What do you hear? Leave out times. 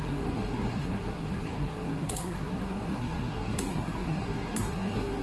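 Scattered, irregular clicks of a computer mouse and keyboard, about a dozen, some in quick pairs, over a steady low background hum.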